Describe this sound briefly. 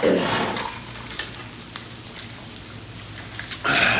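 Pork and shrimp sizzling steadily on a tabletop Korean barbecue grill around a pot of hot pot broth, with a few clinks and knocks of spoons and chopsticks on bowls and the pot.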